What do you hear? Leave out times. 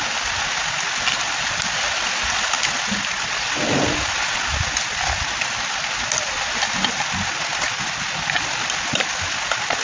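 Scattered sharp clicks and taps of a thin metal pry tool and fingers working on a tablet's plastic frame and circuit board, over a steady hiss.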